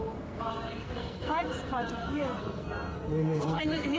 Gesundbrunnen, Berlin, Deutschland - Gesundbrunnen, Berlin - Debate at the ticket vending machine
Two girls and a guy at the ticket vending machine on a station platform, trying to figure out what option is the right one for a 1-day ticket ("Tageskarte"). [I used the Hi-MD-recorder Sony MZ-NH900 with external microphone Beyerdynamic MCE 82]
Berlin, Germany